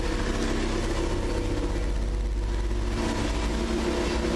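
An engine running steadily at idle, a low even drone with an unchanging pitch.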